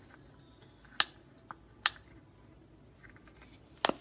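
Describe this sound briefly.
Silicone pop-it fidget toy bubbles pressed in by thumbs: about ten sharp, separate pops at an uneven pace.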